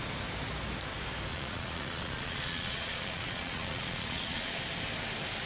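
Marinated chicken pieces sizzling steadily in oil on a hot ridged cast-iron grill pan.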